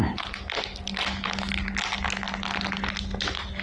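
Irregular crackling and crunching clicks close to the microphone, over a steady low electrical hum.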